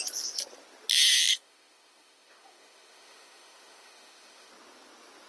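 Fly reel's click drag buzzing as line is pulled off in short pulls, the last, about a second in, the loudest and longest. After that only the faint steady murmur of a shallow stream.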